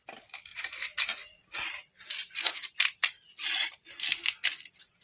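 A knife blade cutting through a firm green guava, a run of short, crisp scraping cuts, about two or three a second.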